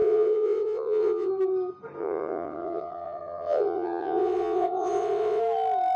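Grey wolves howling in chorus: several long, held howls at different pitches overlap. They dip and waver about two seconds in, then swell back into steady held howls.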